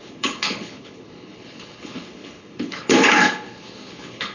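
Plastic agility jump bar clattering as it comes down off its cup and is handled, with a short ringing tone. A couple of lighter knocks come about half a second in, and the main clatter a little past three seconds is the loudest sound.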